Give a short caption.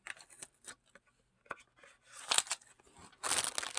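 Packaging and products being handled.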